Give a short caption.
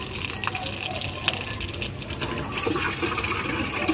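Water running steadily from a hose into a concrete trough, filling it.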